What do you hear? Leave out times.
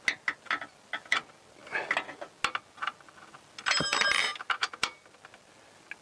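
Metal spanners clinking against each other and the gearbox drain plug as they are fitted and worked, in several short bursts of clicks.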